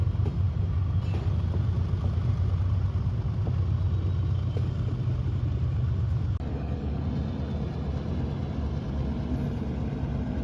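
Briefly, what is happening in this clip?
A double-stack intermodal train rolls past at close range.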